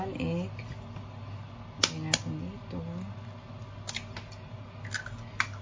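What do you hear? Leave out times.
An egg cracked against the rim of a bowl.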